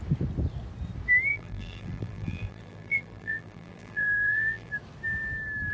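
Someone whistling a tune: a few short notes starting about a second in, then two longer held notes near the end. Wind rumbles on the microphone underneath.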